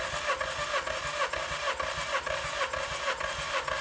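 Skoda Rapid's 1.6-litre CWVA four-cylinder petrol engine being cranked on the starter motor, with an even beat of about four pulses a second. This is a compression test of cylinder two, with the gauge needle climbing toward 13 kg/cm².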